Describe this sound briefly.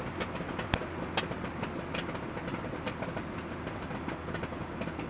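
Muffled engine and wind noise in a Pitts biplane's cockpit: a steady rumble with irregular light clicks and rattles, over a faint steady high whine.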